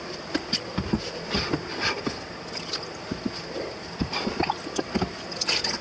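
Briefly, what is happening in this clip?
Clear liquid poured from a glass over a wooden end-grain cutting board in a plastic tub, splashing and dripping in many small irregular spatters.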